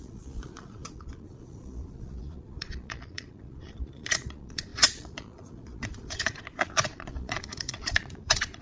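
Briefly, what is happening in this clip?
Metal clicks and rattles of an IWI Uzi pistol's parts being handled, in two spells of quick, irregular clicks with a short pause between them.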